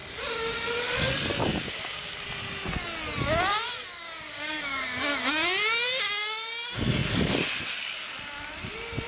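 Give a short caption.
Several 1/10-scale electric RC on-road cars with brushless motors whining as they lap, the pitch rising on each acceleration and falling off under braking, over and over as the cars pass and overlap.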